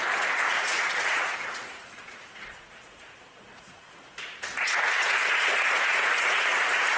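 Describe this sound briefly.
Audience applauding in two rounds.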